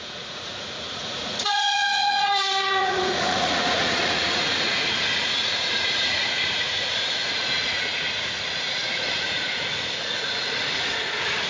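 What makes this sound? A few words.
train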